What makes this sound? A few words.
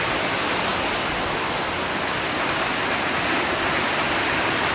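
ambient noise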